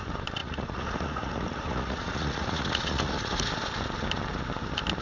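Bicycle rolling fast over a rough, partly frozen woodland trail behind pulling dogs: a steady rumble of tyres with wind on the microphone, and a few light clicks and rattles.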